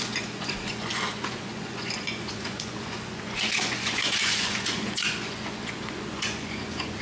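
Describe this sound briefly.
Close-up biting and chewing of a Subway Philly cheesesteak sub, with the crusty bread crunching in irregular bites and chews.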